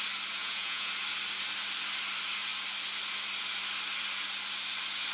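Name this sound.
hot air gun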